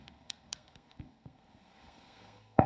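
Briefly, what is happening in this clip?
A wooden board holding steel ring molds set down on a countertop.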